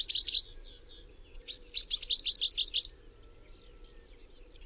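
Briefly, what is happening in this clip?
European goldfinch singing.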